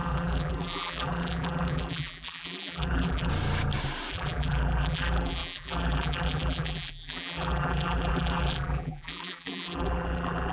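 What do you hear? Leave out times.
Gravity-feed airbrush spraying pearl white paint onto a crankbait in short repeated bursts.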